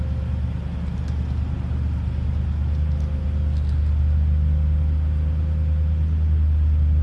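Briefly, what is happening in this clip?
Steady low mechanical rumble, like a motor or engine running, with a faint steady higher tone over it and a few faint clicks.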